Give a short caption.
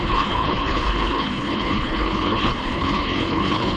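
Dirt bike engine running hard at race speed, heard from a camera on the bike, with noise rushing in underneath.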